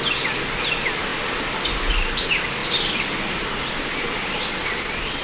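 Outdoor bird chorus: small birds giving short, high, sweeping chirps scattered through the whole stretch, joined about four seconds in by a steady high buzzing trill. A soft low bump about one and a half seconds in.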